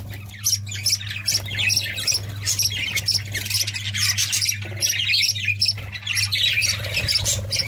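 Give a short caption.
A colony of budgerigars chattering and chirping, many short warbling calls overlapping without pause, over a steady low hum.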